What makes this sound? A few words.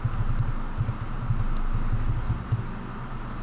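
keyboard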